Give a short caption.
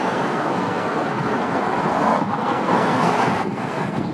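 Steady road-traffic noise from cars passing on the bridge, mixed with wind on the microphone.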